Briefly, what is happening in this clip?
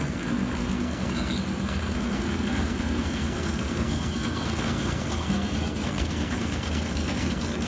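Datsun 240Z race car's straight-six engine running loudly at a slow roll through the paddock.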